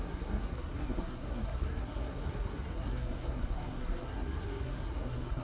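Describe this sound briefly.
Steady low background rumble of classroom room noise.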